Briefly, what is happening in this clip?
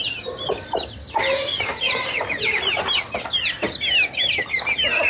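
Aseel chickens clucking, over a constant fast, high-pitched chirping, with a few sharp taps now and then.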